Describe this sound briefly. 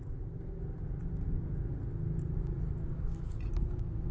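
A person chewing and biting mouthfuls of instant noodles with fried egg.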